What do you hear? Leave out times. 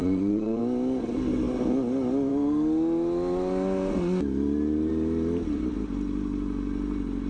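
Kawasaki Ninja sport bike engine slowing down to pull over, its pitch dipping and rising with the throttle.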